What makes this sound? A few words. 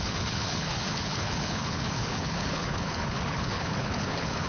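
frying pan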